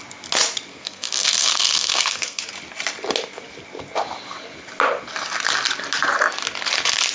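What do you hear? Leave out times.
Plastic wrapping on a plastic surprise egg crinkling and crackling in bursts as it is handled and peeled off.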